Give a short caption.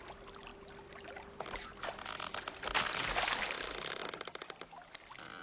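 A small bass hooked on a jig being reeled in on a baitcasting rod.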